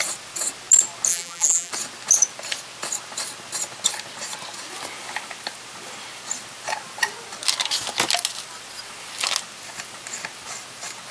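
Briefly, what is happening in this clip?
Small dry clicks of hand tools and parts at a hobby bench, including a pin vise hand-drilling into a wooden display base.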